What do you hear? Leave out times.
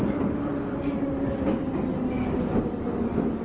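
Moscow metro 81-717.5 car heard from inside, running through the tunnel: a steady rumble of wheels and running gear with a motor whine that slowly falls in pitch as the train slows for the next station.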